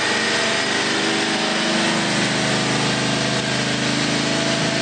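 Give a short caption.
ProCharger-supercharged Fox-body Ford Mustang engine running on a chassis dyno, held at steady speeds that shift up and down in steps.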